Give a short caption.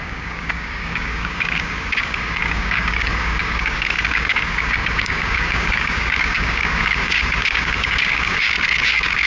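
Car driving along a narrow wet lane: a steady low engine hum under a dense crackling hiss of tyres on the wet road.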